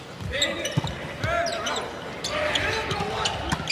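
Indoor volleyball rally: the ball is struck several times with sharp slaps and thumps, and sneakers squeak on the hardwood court between hits.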